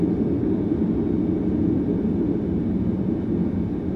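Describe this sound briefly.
Airliner cabin noise during taxi: the jet engines running at low thrust, a steady, even drone.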